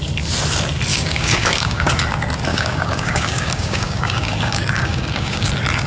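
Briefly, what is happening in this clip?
Glass marble rolling down a plastic Hot Wheels track: a faint, steady rolling noise with a few light clicks.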